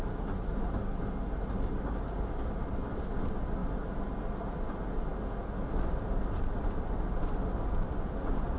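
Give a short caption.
City bus driving at steady speed.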